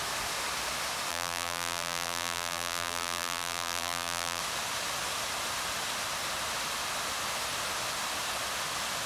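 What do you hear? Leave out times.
Large ornamental fountain's many water jets splashing into its basin.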